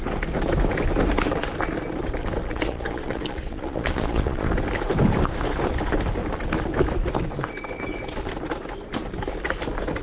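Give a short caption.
MS Energy X10 electric scooter ridden down a rough forest dirt track: a steady rumble and rattling of tyres and frame over the ground.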